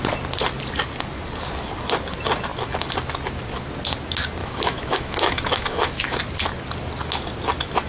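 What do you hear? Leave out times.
Close-up biting and chewing of fresh pineapple: irregular crunches, clicks and mouth smacks from bite after bite.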